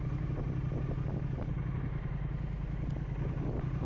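Triumph Speed Twin 1200's parallel-twin engine running steadily at low revs, the bike rolling off on the clutch alone without throttle.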